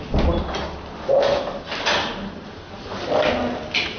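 A heavy wooden apartment door thuds against its frame once, about half a second in, followed by a few fainter short knocks and shuffles.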